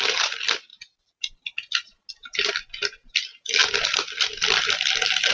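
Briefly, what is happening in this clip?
Plastic Ghosthand 3x3 Rubik's cube being turned quickly by hand.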